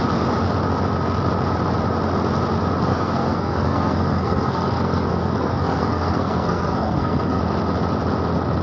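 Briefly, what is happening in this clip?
Honda automatic scooter cruising at steady speed: a constant rush of wind and road noise with the engine humming steadily underneath.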